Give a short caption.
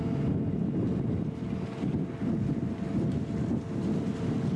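Wind buffeting the microphone, with a steady hum running beneath it.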